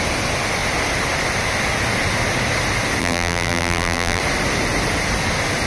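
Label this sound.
waterfall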